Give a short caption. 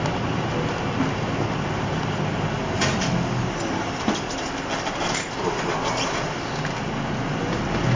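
Cabin sound of a 2006 Nissan Diesel Space Runner RA city bus moving slowly: the diesel engine running with road noise, a few short clicks and rattles.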